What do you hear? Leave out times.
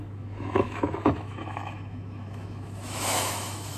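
Fine dry breadcrumbs poured from a cardboard box into a bowl.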